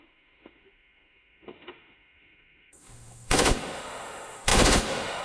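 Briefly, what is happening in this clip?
Automatic rifle fire in bursts.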